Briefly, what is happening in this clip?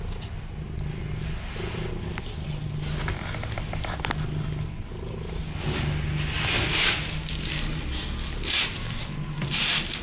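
Calico mother cat purring steadily as she is stroked: a low, evenly pulsing rumble.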